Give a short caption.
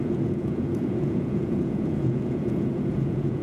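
Steady cabin noise of a Boeing 737-800 with CFM56 turbofans, heard from the rear economy cabin on descent toward landing: a constant engine and airflow drone with a steady low hum.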